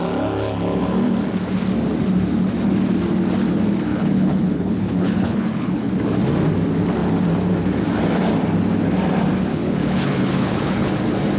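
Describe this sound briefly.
High-performance powerboats passing at speed one after another, their engines droning.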